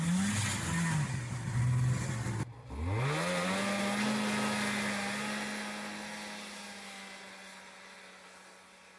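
1978 Kawasaki Drifter snowmobile's two-stroke engine revving in short blips, then, after a cut about three seconds in, revving up sharply as the sled pulls away and holding a steady note that fades as it heads off into the distance.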